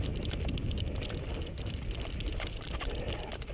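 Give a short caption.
Mountain bike riding a dirt single-track: tyres crackling over the trail and the bike rattling over bumps, with a steady stream of small clicks.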